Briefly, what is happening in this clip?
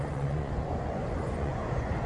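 Steady rumble of road traffic mixed with the rush of creek water over riffles, growing slightly louder, with a few faint clicks.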